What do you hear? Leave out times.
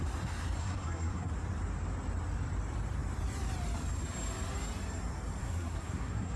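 Small 250-size racing quadcopter's motors and propellers buzzing in flight.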